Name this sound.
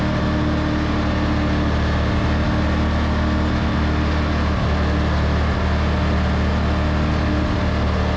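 sawmill engine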